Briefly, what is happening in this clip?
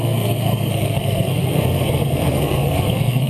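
International Harvester Scout II engine running under the truck at track speed, heard from its front air dam with road and wind noise.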